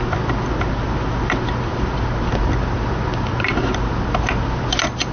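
Screwdriver tip clicking against the mounting screw and metal lamp shade of a Singer 221 Featherweight's Singerlight as the screw is turned: a single click about a second in, a couple more later, then a quick run of sharp clicks near the end.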